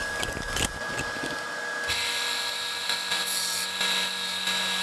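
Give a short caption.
Bandsaw running and cutting through a thick block of UHMW plastic, with scraping and knocks as the piece is fed through.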